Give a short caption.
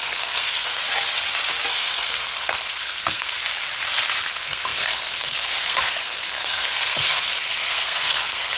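Yakisoba noodles with pork, carrot and cabbage sizzling over high heat in a frying pan while being stir-fried with a wooden spatula. The hiss is steady, with a few sharp knocks.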